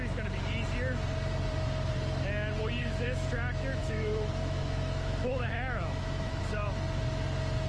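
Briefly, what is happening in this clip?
Farmall 504 tractor engine idling steadily, a constant low hum with a man's voice talking over it.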